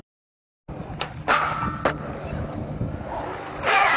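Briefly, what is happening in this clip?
Skateboard wheels rolling on smooth concrete.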